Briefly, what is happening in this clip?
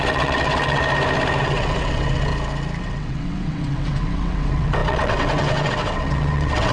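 Milling machine cutting down the face of a cast bandsaw transmission case, starting on the high spots: a steady motor hum with a high whine and the rough noise of the cutter in the metal.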